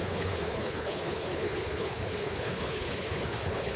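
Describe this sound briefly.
A mixed freight train's cars rolling past at close range: a steady, loud rumble of steel wheels on the rails, with a running clatter of wheel clicks.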